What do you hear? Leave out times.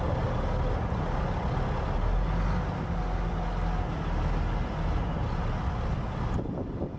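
Caterpillar 3126 7.2-litre inline-six diesel of a Ford F750 truck idling steadily.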